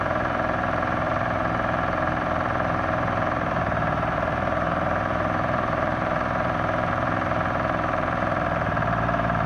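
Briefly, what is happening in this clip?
Timberjack 225 skidder's diesel engine idling steadily.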